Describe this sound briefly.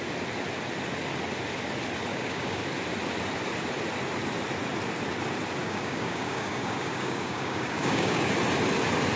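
Shallow river rushing over rocks.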